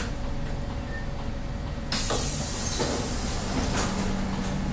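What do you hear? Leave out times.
Siemens C651 train's passenger doors opening.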